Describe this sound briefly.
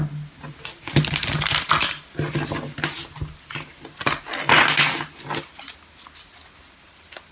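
Deck of oracle cards being shuffled by hand.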